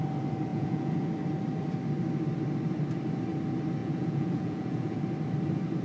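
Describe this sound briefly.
Jet airliner cabin noise during the climb.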